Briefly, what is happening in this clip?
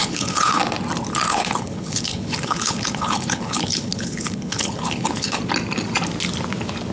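Close-miked crunching bites and chewing of fried chicken with a thin, crispy batter.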